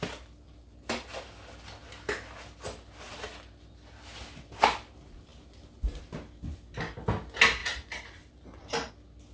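Scattered clicks, knocks and light clatters of kitchen items being handled, with a couple of dull thumps in the second half.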